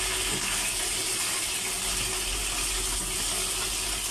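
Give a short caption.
Chicken pieces sizzling steadily as they fry in hot oil in a nonstick wok, with metal tongs clicking and scraping against the pan as the pieces are turned.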